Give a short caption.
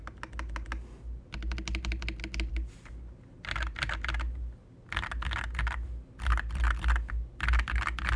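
AWS68 mechanical keyboard with lubed Akko CS Ocean Blue tactile switches and PBT Cherry-profile keycaps being typed on fast with both hands: a dense stream of key clacks broken by short pauses.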